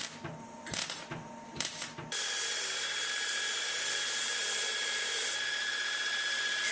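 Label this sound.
belt grinder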